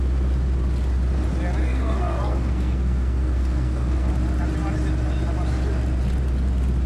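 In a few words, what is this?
vehicle interior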